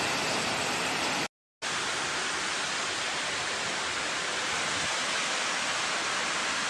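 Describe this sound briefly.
Flash floodwater rushing in a steady, dense wash of noise.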